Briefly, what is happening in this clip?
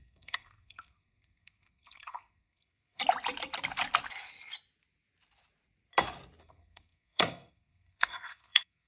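Food being prepared in a ceramic mixing bowl in short separate bursts: eggs cracked open against the bowl, and a utensil clattering and stirring inside it.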